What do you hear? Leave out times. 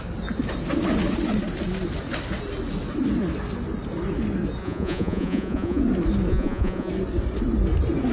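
Several domestic pigeons cooing, their low rolling coos repeating and overlapping throughout.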